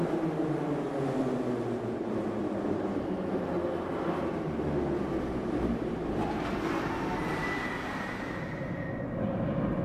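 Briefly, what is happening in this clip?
Metro train pulling into the station and braking to a stop, its motor whine falling steadily in pitch for most of the run.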